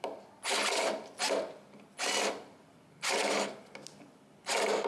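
Bosch GO 2 cordless screwdriver, set to maximum torque and reverse, runs in about six short bursts against a painted-over door hinge screw. It fails to back the screw out.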